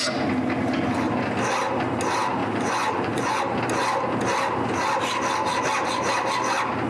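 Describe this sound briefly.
Lathe spinning a brass rod while a carbide-tipped tool cuts a point on it, a steady cutting sound.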